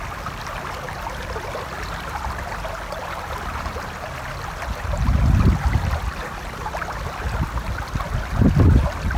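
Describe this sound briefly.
Shallow river flowing over stones, a steady rush of water.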